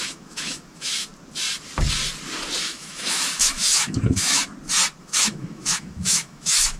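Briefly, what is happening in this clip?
Foam brush stroking tung oil along a wooden hiking stick.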